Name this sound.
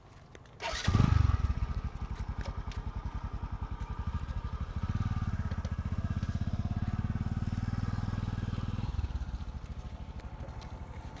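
motorcycle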